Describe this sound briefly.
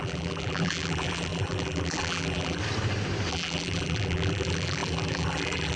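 Chicken karahi gravy sizzling and frying in a pan as oil is poured in and stirred, with a spoon scraping and clicking against the pan now and then.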